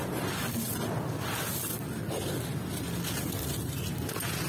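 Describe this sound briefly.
Dry sand-cement chunks crushed and crumbled by hand: gritty crunching and the rustle of loose sand and grit pouring through the fingers, coming in repeated handfuls, with a few sharp crunches as pieces break.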